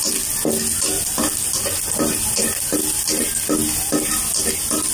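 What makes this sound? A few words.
stir-frying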